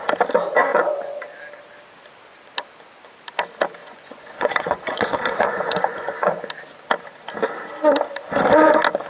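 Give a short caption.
Mountain bike riding over a rough dirt singletrack: the frame, chain and tyres rattle and clatter with every bump.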